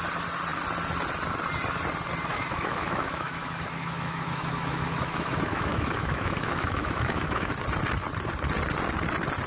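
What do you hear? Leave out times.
Evinrude outboard motor running at speed under load while towing an inflatable tube, its steady drone mixed with the rush of the boat's wake and wind buffeting the microphone. The engine note shifts a few times.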